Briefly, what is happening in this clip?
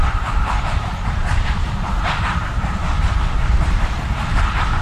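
Steam train running along the line: a steady, loud rumble with hiss.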